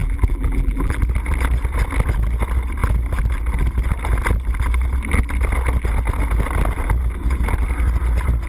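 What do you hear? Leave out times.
Wind rumbling over an action camera's microphone on a fast mountain-bike descent, mixed with the rattle and rolling of knobby tyres over dirt, roots and gravel.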